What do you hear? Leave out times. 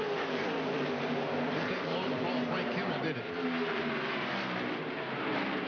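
A field of stock-car V8 engines running hard on the opening lap.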